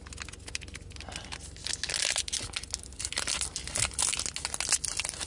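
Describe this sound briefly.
Foil wrapper of a Pokémon booster pack crinkling and crackling in the fingers as they pick at its sealed top edge, trying to tear it open.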